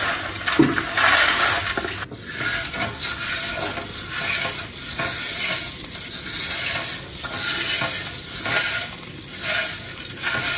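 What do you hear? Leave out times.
Roasted peanuts being rubbed between the hands on a foil-lined pan and in a metal colander to loosen their skins: a steady rattling and crinkling of nuts against foil and metal.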